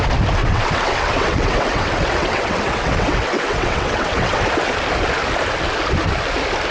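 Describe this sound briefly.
River water rushing steadily over a shingle bed.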